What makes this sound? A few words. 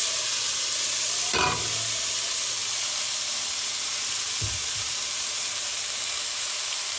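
frying food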